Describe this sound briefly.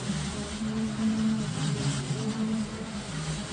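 Petrol walk-behind lawn mower engine running under load as it cuts through long, overgrown grass, its pitch wavering and dipping at times as the thick grass drags on it.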